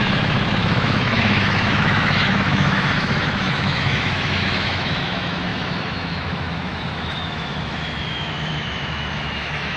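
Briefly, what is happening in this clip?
Aircraft turbine engine running on an airfield: a loud, steady rushing noise over a low rumble.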